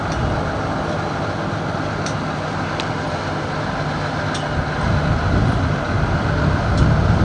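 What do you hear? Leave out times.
Engines of paving equipment at work, an asphalt distributor truck and a tractor laying paving fabric, as a steady low drone.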